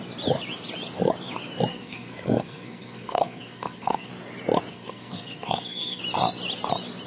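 Pig grunting in short, separate grunts, about one and a half a second, fairly quiet.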